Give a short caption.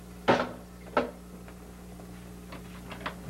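A telephone handset is set down in its cradle with a sharp clatter.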